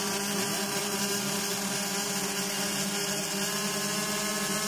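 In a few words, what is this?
motocross bike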